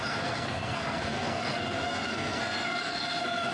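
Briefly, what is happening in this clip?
Double-stack container train rolling past close by, its wheels and well cars running with a steady rumble. Over the rumble is a sustained, slightly wavering high ringing tone.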